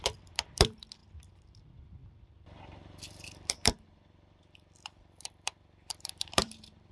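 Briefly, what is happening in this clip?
Hard objects crushed under a car tyre.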